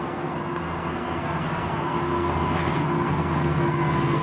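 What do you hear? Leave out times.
EMD DM30AC dual-mode locomotive hauling Kawasaki C-3 bilevel coaches, passing at speed.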